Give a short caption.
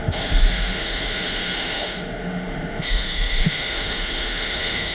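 DeVilbiss GTI Pro Lite HVLP spray gun hissing as it sprays white direct-gloss topcoat.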